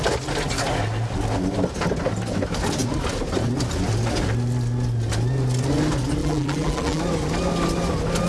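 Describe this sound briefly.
Suzuki Grand Vitara rally car's engine under hard driving, heard from inside the cabin, its pitch climbing and dropping again and again, with frequent sharp knocks and rattles from the car running over the rough dirt track.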